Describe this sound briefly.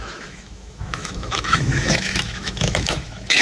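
Knife cutting and scraping on a table as small white perch are cleaned, with irregular clicks, knocks and scrapes from handling the fish.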